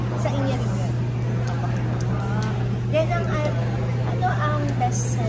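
Two women in conversation in Filipino, with a steady low hum underneath.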